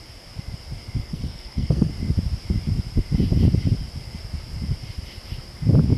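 Night insects chirring in a steady high-pitched chorus, under irregular low rumbling and buffeting on the microphone that grows heaviest near the end.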